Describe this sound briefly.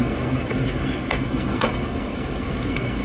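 Scissors snipping open a stress ball's skin, with about four sharp clicks of the blades.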